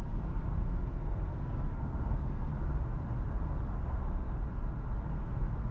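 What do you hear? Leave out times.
Car on the move: a steady low rumble of engine and tyres on the road.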